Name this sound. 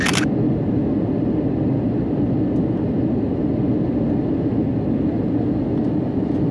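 camera shutter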